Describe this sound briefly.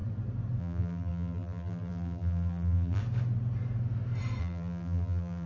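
Steady low mechanical hum of kitchen machinery, with a few light clinks and knocks of containers and the mixer bowl being handled.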